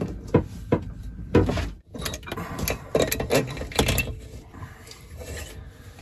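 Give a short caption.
A marine diesel heat exchanger being handled and fitted onto the engine's cylinder head: scattered clunks, scrapes and rubbing.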